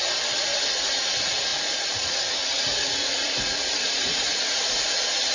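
A steady rushing hiss, like air blown by a fan or heater, holding an even level throughout.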